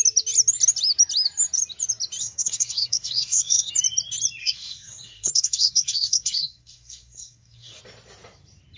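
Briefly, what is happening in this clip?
Kolibri wulung (sunbird) singing in bouts of rapid, high twittering.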